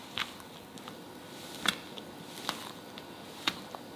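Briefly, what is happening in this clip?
Silicone spatula folding flour into thick cake batter in a glass bowl: soft squelching of the batter, with a handful of light, irregular clicks as the spatula meets the glass.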